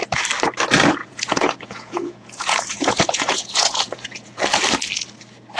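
Packaging of a trading-card mini box being torn open and handled: irregular crinkling and tearing of the wrapper, in quick uneven bursts.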